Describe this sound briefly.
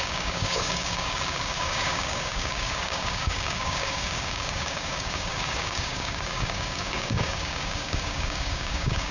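Boneless chicken leg sizzling steadily as it pan-fries in teriyaki sauce in a frying pan.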